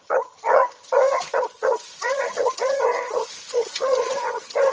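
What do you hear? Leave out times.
15-inch beagle hounds giving tongue in short, repeated yelps while working a scent line through brush.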